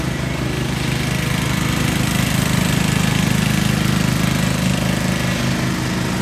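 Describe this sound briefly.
Simplicity Coronet rear-engine riding mower running steadily as it mows, its level falling and rising again as the mower moves around the lawn.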